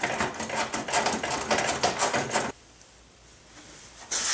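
Fast mechanical clicking for about two and a half seconds as a tool backs out a window regulator mounting bolt inside a car door. Then a short burst of noise near the end.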